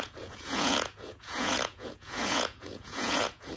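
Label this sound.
chewing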